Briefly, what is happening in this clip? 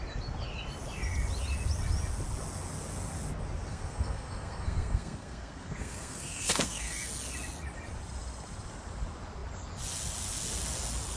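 Snake hissing.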